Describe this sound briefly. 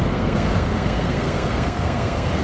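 Ocean surf breaking and washing up a sandy beach, with wind rumbling on the microphone.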